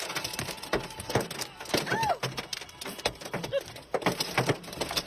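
Hailstones pelting a car's roof and windshield, heard from inside the cabin: a dense, irregular clatter of hard hits.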